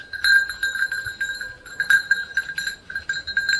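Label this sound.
dog bell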